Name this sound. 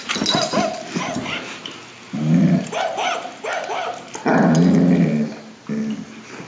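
dog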